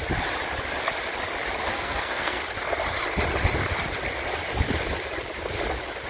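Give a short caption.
Rough sea surging and washing over a rocky shoreline, a steady rushing wash, with wind gusting on the microphone in uneven low rumbles.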